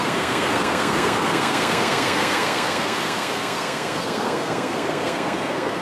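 Surf breaking and washing up the beach: a steady rush of waves that swells a little in the first few seconds, then eases.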